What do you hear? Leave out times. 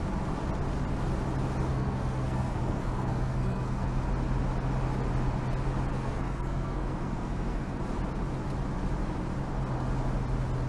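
1970 Chevrolet Monte Carlo cruising at freeway speed: steady engine drone mixed with tyre and wind noise.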